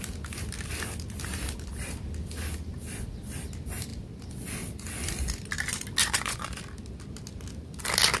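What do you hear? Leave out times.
Aerosol spray-paint can in use: irregular clicks and rustling from handling, with three short hissing sprays.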